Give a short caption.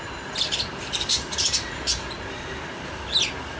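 Small caged parrots chirping: short, sharp tweets, some single and some in quick runs, over a steady background hum.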